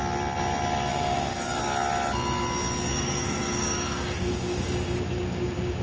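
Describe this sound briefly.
Table saw running steadily and ripping a hardwood board lengthwise.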